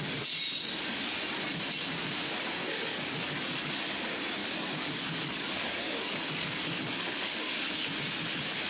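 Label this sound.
freight train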